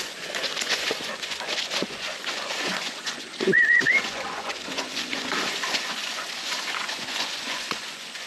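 Footsteps crunching and rustling through dry leaf litter and brush along a woodland trail. About three and a half seconds in, a short, high, two-note chirp is the loudest sound.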